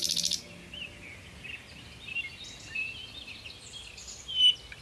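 Common nightingale singing. A fast run of repeated notes ends about half a second in, then come soft, scattered twittering notes and a louder whistled note near the end.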